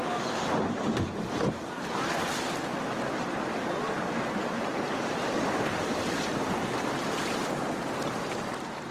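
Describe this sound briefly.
Water pouring over a low river weir: a steady, even rush of falling and churning water.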